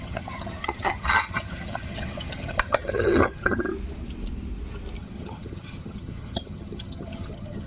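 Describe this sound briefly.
Chicken curry simmering in a clay pot over a wood fire, with a steady bubbling and small crackles.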